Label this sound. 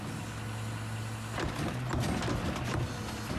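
garbage truck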